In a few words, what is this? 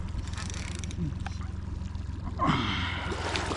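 fish splash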